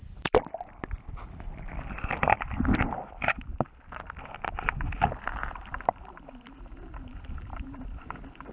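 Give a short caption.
Camera knocking and handled above the water.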